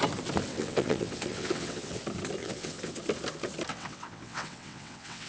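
Dry fallen leaves and twigs crackling and rustling under the tyres of an electric trike and its bicycle trailer as they roll over the forest floor. It is an irregular patter of small clicks that grows thinner and quieter about three and a half seconds in.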